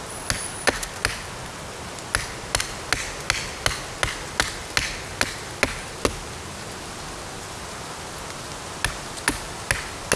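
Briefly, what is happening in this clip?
A small blade chopping into the base of a thin standing sapling.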